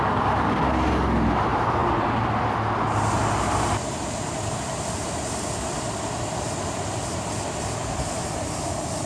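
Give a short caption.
A car driving on a rough gravel road, with engine and tyre rumble heard from inside the car.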